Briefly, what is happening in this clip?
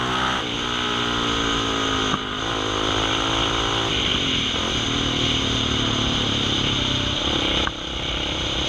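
Engine of a quad bike (ATV) under way, its note rising and falling as the throttle is worked.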